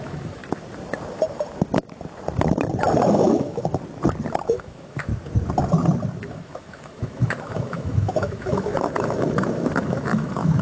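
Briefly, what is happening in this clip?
Water sloshing and gurgling around an underwater camera held just under the sea surface on a landing-net pole, swelling and falling with the waves, with many sharp clicks and knocks.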